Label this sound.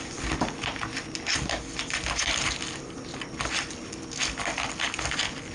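newspaper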